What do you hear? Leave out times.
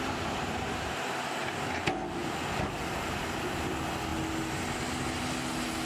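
Heavy diesel machinery running steadily: Hyundai crawler excavators digging and loading dump trucks, with the trucks' engines running alongside.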